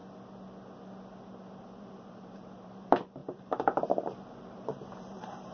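A pair of craps dice thrown onto a felt-covered craps table: a sharp knock about three seconds in as they land, then a quick clatter of smaller knocks as they bounce and tumble to rest.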